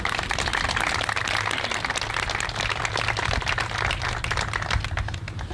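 Audience applauding: a dense run of claps that starts just after the opening and thins out near the end.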